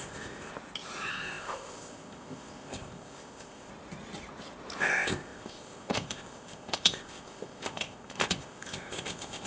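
A thin metal tool scratching and scraping corrosion deposits off the face of a six-cylinder ERA racing-car cylinder head, in uneven strokes. It grows busier in the second half, with a quick run of sharp scrapes and clicks.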